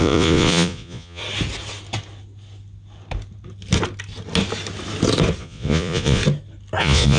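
Cardboard packaging being pulled and torn open by hand: a run of irregular rips and scrapes with quieter gaps between them.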